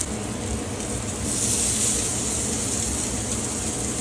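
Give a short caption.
A NY strip steak sizzling steadily on the grate of a charcoal grill over live coals, with a constant low rumble underneath.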